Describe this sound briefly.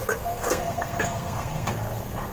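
Chickens clucking and crowing in the background over a low steady hum.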